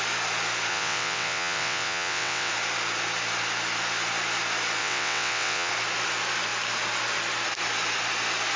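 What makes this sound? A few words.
mechanical hum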